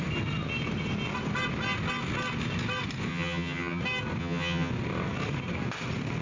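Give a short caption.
Many motor scooter and small motorcycle engines running together in a massed group, with horns tooting.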